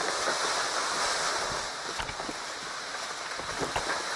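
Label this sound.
footsteps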